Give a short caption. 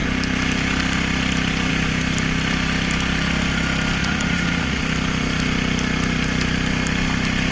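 Suzuki King Quad 750 ATV's single-cylinder engine running steadily as the tracked quad drives over snow.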